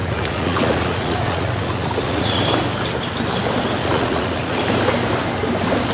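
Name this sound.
lake waves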